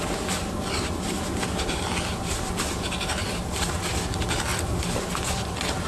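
A knife carving a green-wood kuksa cup by hand: faint, short scraping cuts into the wood, roughly two a second.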